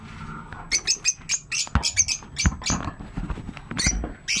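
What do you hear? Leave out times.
Lovebirds chirping: a rapid, continuous run of short, high-pitched chirps and squawks.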